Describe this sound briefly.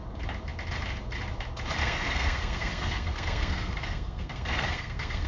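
Inside a moving Alexander Dennis Enviro500 MMC double-decker bus: the Cummins L9 diesel engine drones steadily under road and tyre noise, and the bus's interior fittings rattle and tick quickly as it travels along and down an expressway ramp.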